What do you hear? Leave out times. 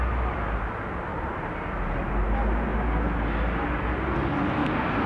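Steady city street noise of passing traffic, with a constant low rumble and no distinct events.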